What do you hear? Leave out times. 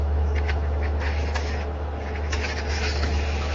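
Pages of a softcover photobook being turned and smoothed by hand: paper rustling and sliding, with scattered light taps, over a steady low hum.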